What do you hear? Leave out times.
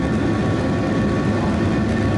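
Boeing 737-800's CFM56-7B jet engines spooling up to takeoff thrust, heard inside the cabin over the wing.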